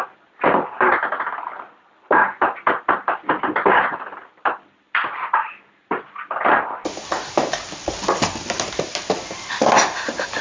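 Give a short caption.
Table-tennis ball clicking on a hard ping-pong table and paddle, in quick runs of bounces that die away, with short pauses between them.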